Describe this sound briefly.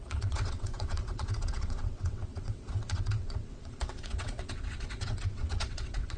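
Fast typing on a computer keyboard: a dense run of key clicks.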